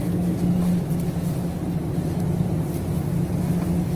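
A steady low mechanical hum and rumble that stays even, with no sudden sounds.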